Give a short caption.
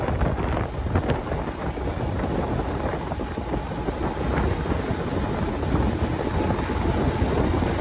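Wind buffeting the microphone in a loud, uneven rumble.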